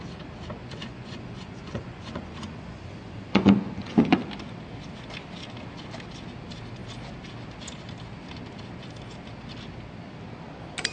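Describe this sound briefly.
Scattered clicks and knocks at uneven intervals as a screwdriver turns out the screws holding a factory 6x9 car speaker in its plastic housing, with the housing being handled. A few knocks are louder.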